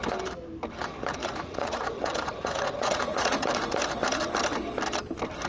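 Domestic sewing machine stitching slowly through a silk-ribbon rose on hooped fabric, giving a run of light mechanical clicks.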